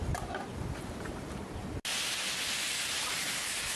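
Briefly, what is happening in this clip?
Diced raw meat frying in hot oil in a steel wok over a wood fire.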